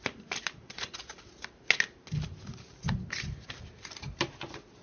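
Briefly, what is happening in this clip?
A deck of tarot cards being shuffled by hand.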